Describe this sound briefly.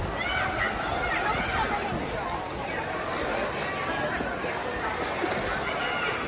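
Spectators' scattered shouts and calls over a steady wash of crowd noise and splashing pool water.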